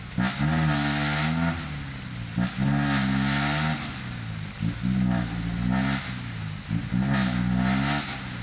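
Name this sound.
truck engine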